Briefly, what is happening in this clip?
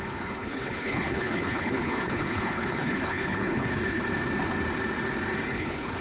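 Clausing CNC bed mill running a program, a steady machine hum with a higher whine.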